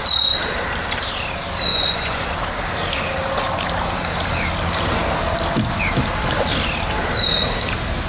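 Double-bladed kayak paddle dipping and pulling through calm lake water in unhurried strokes, each one a soft splash. High chirps sound every second or so in the background.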